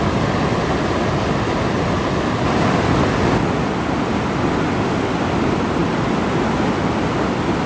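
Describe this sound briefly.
Waterfall swollen with spring snowmelt, heavy white water pouring over rock ledges in a steady, loud rush.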